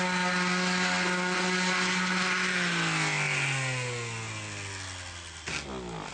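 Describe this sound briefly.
Electric orbital sheet sander running at a steady pitch on wooden boards.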